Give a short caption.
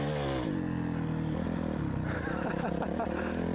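Dirt bike engine running while riding, its pitch rising and falling with the throttle.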